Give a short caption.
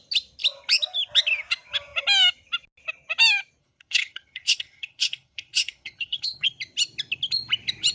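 Long-tailed shrike singing a fast, chattering run of sharp high notes and trills, broken by a few short pauses.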